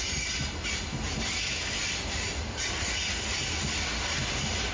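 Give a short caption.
Container freight train passing close at speed.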